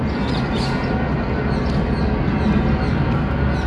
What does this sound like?
Soundscapes > Urban
Sevilla bells birds cars 19 may 2024
Sounds of church bells pealing, birds tweeting and distant traffic in Seville, Spain in 2024. Recording device: Samsung smartphone.
Spain, birds, Sevilla, church-bells